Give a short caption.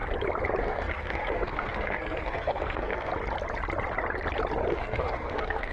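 Underwater water ambience: a continuous, even wash of moving water with a steady low rumble beneath it.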